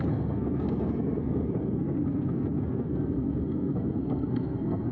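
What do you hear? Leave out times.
Small engine of a motorized railcart running steadily as it travels along the rails, with a few short sharp knocks or clicks along the way.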